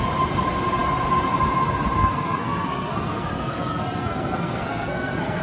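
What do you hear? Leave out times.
Osaka Metro 30000A-series electric subway train pulling out of the station. Its motor whine holds one pitch.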